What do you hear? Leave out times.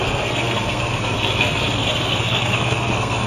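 Flowing river water with a steady low hum underneath, and faint high chirping calls now and then.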